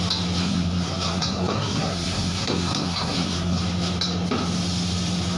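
Noodles stir-frying in a hot wok: continuous sizzling with frequent clicks and scrapes of the steel ladle and spatula against the wok, over a steady low hum.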